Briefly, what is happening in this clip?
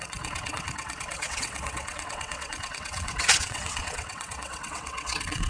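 Small outrigger fishing boat's engine running steadily while under way, a fast even putter, with wind buffeting the microphone and a few short rushes of water or wind.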